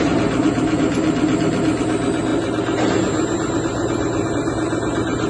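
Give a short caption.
Lab-scale twin-screw food extruder running: a steady machine hum from its electric drive motors.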